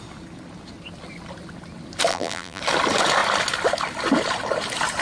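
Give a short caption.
A hooked fish splashing and thrashing at the water's surface.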